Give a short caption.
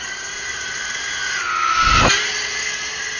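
Stock brushed coreless motors of a Blade Inductrix micro quadcopter whining at high pitch, the tones shifting with throttle.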